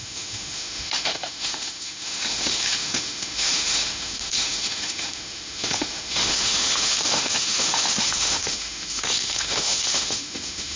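Dry branches and twigs being dragged and stacked, crackling and scraping in bursts, with a sharp crack about a second in.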